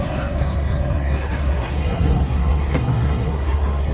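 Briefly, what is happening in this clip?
Waterfowl calling across a lake: many short, scattered calls over a steady low rumble.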